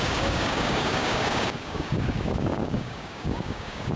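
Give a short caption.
Ocean surf washing around waders, with wind on the microphone.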